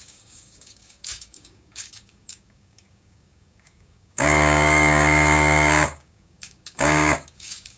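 Electric desoldering tool's vacuum pump buzzing as it sucks solder off the motor board's terminal posts: one steady buzz about a second and a half long about halfway through, and a short one near the end, amid small clicks of handling.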